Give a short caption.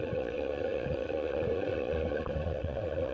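Steady rush of running water, with a low rumble underneath.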